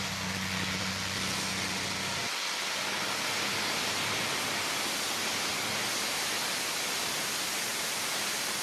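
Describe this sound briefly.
Twin Allison V-1710 V12 aircraft engines of a modified pulling tractor, running on methanol.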